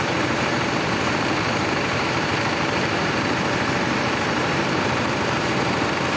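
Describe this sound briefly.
Small belt-driven rice mill running steadily, its drive, pulleys and belts making a constant loud mechanical noise as grain passes through.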